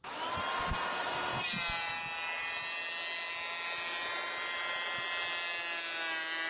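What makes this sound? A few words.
electric planer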